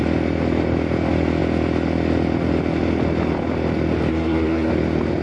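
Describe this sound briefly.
Motorcycle engine running steadily at an even cruising speed, with noise from the ride over it.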